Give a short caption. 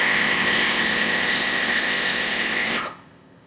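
Electric food chopper motor running steadily while blending a thick potato and vegetable mixture.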